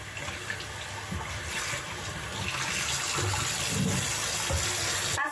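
Bathroom tap running into a sink in a steady rush while a face is being washed with soap, with a few faint low knocks.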